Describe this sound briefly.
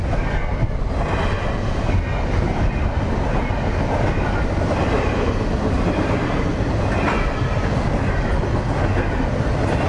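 Horn of a CN ET44AC locomotive leading a double-stack train at track speed: two long blasts.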